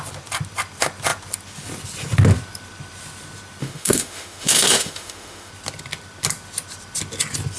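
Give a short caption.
Disassembly of a BQ Aquaris E6 smartphone.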